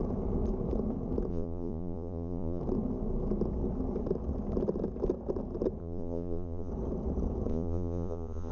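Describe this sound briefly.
Road bike riding across a timber boardwalk: a steady rumble of tyres on the deck boards and wind on the microphone, with many small clicks and knocks from the planks under the wheels.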